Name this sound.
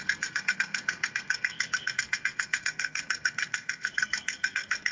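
toy drum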